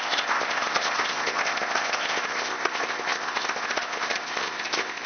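Large audience applauding: dense, steady clapping, with a few faint voices calling out over it.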